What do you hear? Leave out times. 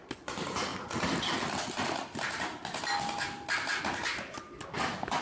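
Paintball markers firing.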